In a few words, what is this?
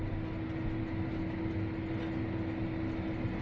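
tractor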